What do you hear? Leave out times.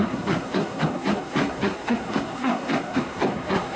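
Steam locomotive 8572, an LNER B12 4-6-0, working ahead of the train.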